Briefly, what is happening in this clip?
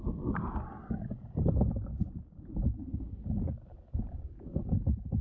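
Muffled low rumbling and irregular thuds of water moving around a submerged camera.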